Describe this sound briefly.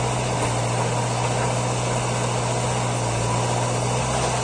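Diesel engine running steadily at one constant speed, a low hum.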